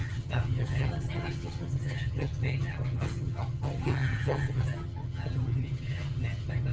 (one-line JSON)
{"title": "siegburg, bahnhof im regen - märz 2006 (binaural recording)", "date": "2006-03-10 17:10:00", "latitude": "50.79", "longitude": "7.20", "altitude": "59", "timezone": "Europe/Berlin"}